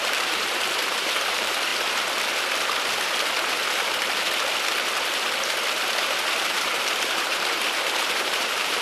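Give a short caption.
Small waterfall running down a mossy bank and splashing below, a steady, unbroken hiss of falling water.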